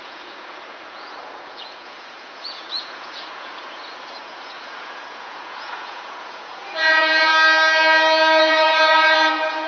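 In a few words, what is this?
train horn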